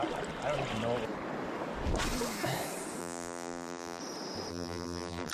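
A cast with a spinning rod and reel: a quick swish of the rod about two seconds in, then the line peeling off the spool as a thin high whine that falls steadily in pitch for about three seconds, and a sharp click near the end.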